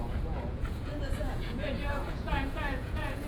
古亭市場, Da’an Dist., Taipei City - Walking in the traditional market
Walking in the traditional market, Small alley